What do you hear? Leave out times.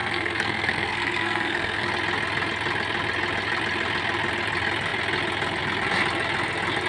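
John Deere 5050E tractor's three-cylinder diesel engine idling steadily.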